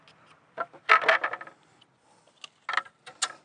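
Measuring tools handled on a stone slab: a metal tape measure and an aluminium spirit level give a quick clatter of metallic clicks about half a second in, then a few separate sharp clicks near the end.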